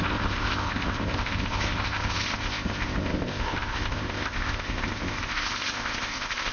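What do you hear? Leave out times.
Mountain bike rolling down a rough trail, with a steady rumble of wind on the camera microphone and the rattle of tyres over the ground.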